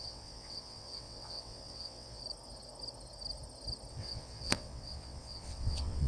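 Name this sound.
train horn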